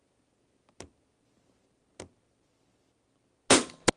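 A fully suppressed De Lisle carbine firing one subsonic .45 ACP round about three and a half seconds in: a short, muffled shot, followed about half a second later by a sharp crack from the bullet striking the target board downrange. Two faint clicks come before the shot.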